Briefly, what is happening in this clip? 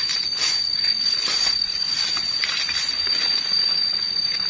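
Mangosteen tree leaves and branches rustling in light, scattered bursts as they are pulled down by hand, under a steady high-pitched tone.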